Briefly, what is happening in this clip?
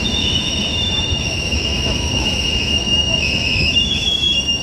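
Indian Railways express train hauled by a WAP-7 electric locomotive, rolling slowly alongside a station platform as it comes in to stop.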